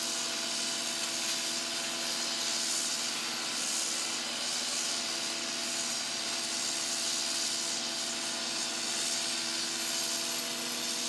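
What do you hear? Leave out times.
Cat 309 mini excavator running with a hydraulic flail mower spinning on its arm, a steady hum of engine and rotor over an even hiss.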